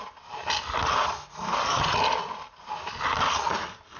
Sound effects > Objects / House appliances
250726 - Vacuum cleaner - Philips PowerPro 7000 series - head on floor (silent vaccuming) (head brush up)
7000, aspirateur, cleaner, FR-AV2, Hypercardioid, MKE-600, MKE600, Powerpro, Powerpro-7000-series, Sennheiser, Shotgun-mic, Shotgun-microphone, Single-mic-mono, Tascam, Vacum, vacuum, vacuum-cleaner